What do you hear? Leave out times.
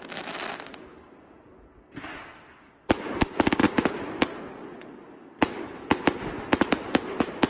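A fireworks display firing in rapid volleys: many sharp bangs and cracks overlapping over a continuous crackle.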